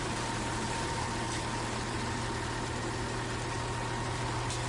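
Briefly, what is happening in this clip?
Concrete mixer truck's diesel engine running steadily at a constant speed while its drum turns to discharge concrete down the chute, a low hum with a thin steady whine above it.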